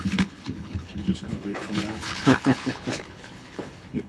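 Low murmured voices off the microphone, with shuffling, paper rustling and a few soft knocks at a lectern as people move around it.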